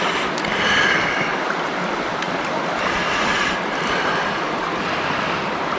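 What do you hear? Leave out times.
Creek water rushing steadily over the stream bed.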